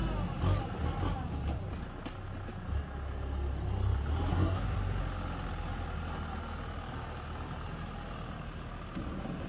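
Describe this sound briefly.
Kubota M6040 tractor's diesel engine running as the tractor drives slowly over dirt, its note shifting as the load changes.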